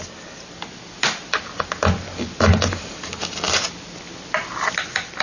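Scattered light clicks and taps as wooden dowels and metal cam-lock bolts are pushed into pre-drilled holes in a particleboard furniture panel, with hands handling the small parts.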